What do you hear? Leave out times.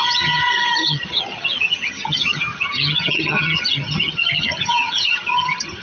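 Small birds chirping faintly, with many short overlapping calls and a few brief held whistles.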